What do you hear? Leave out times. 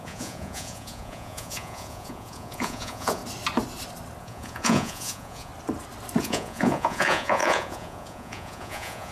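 Scattered clicks and knocks of a gloved hand working at a Toyota Sienna's plastic air filter box, pulling its small hoses free.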